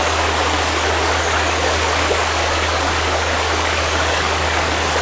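Steady, even rushing of running water, with a low steady hum beneath it.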